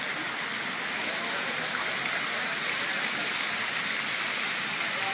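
Small pool fountain jets splashing steadily into a swimming pool.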